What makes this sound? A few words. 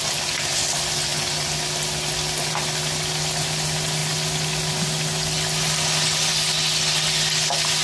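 frying food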